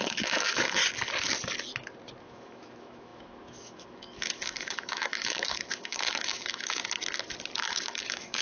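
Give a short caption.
Mosaic basketball card pack wrappers being torn open and crinkled in the hands.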